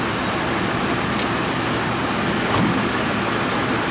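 Steady running noise of emergency vehicles' engines idling, with one short knock about three seconds in.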